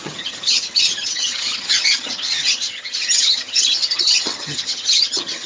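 Many caged finches chirping at once, a dense chatter of short, high-pitched calls overlapping.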